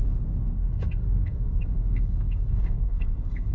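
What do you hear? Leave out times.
Steady low road-and-engine rumble inside a moving car's cabin.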